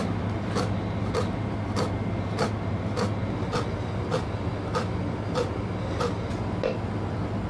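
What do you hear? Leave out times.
Knife chopping on a cutting board.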